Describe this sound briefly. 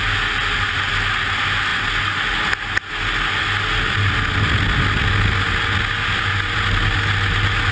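Ski-Doo snowmobile running at speed along a snowy trail, a steady engine and track drone.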